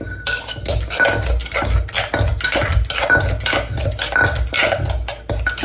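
Metal spoon and wooden pestle stirring and knocking chili paste in a clay mortar: quick repeated knocks and clinks, about four a second, some with a short ringing note.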